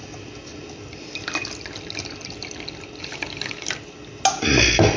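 Corn silk tea being sipped from a stainless steel mug, with faint liquid sounds. Near the end come a sharp click and a louder burst of liquid and handling noise with a couple of knocks from the mug.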